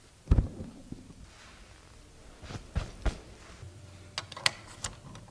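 A dull thump, a few soft knocks, then a quick run of sharp metallic clicks as a key and brass door handle are worked at a door lock.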